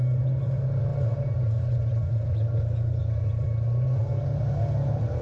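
Engine of an off-road vehicle, heard from on board, running with a steady low drone as it drives along at an even pace.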